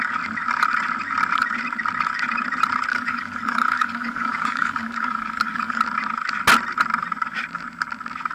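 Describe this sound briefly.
Bicycle ridden over pavement slabs, picked up by an action camera mounted on the bike: a steady rushing noise with frequent small rattles and knocks from the bike and the camera mount.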